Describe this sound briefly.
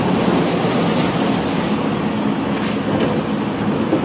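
A steady mechanical drone of a running engine over an even noisy wash, with no sharp impacts.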